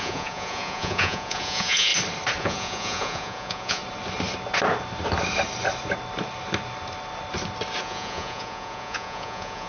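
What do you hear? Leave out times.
Scattered light clicks and taps of small hand tools and iPhone 5 screen-assembly parts as screws are taken out.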